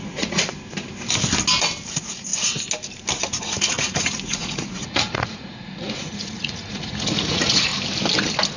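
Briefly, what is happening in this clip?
Hands rubbing salt into a slab of raw pork belly in a wet stainless steel bowl.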